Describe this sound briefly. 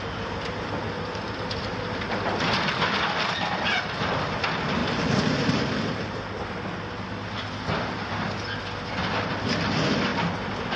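Caterpillar 374F demolition excavator's diesel engine running steadily with a constant hum.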